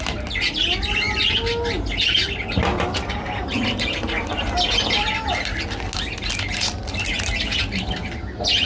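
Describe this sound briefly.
Plastic candy wrappers crinkling and rustling as they are handled and opened, with a couple of sharp clicks.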